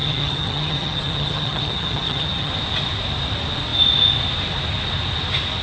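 Outdoor ambience dominated by a steady high insect drone, with a brief louder chirp about four seconds in and a low hum that fades out in the first second.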